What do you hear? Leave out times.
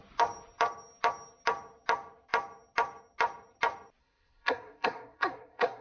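Hammer driving nails into timber framing beams.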